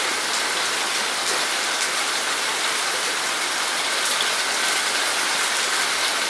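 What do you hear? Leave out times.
Steady rain falling on grass and leaves, an even, dense hiss.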